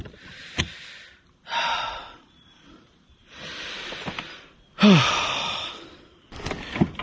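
A man breathing hard in pain after a catfish spine has punctured his hand: about five long, heavy, sighing breaths, one starting with a short falling groan about four and a half seconds in.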